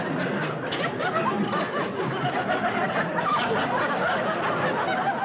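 Studio audience laughing at a comedy gag, a long laugh that carries on without a break.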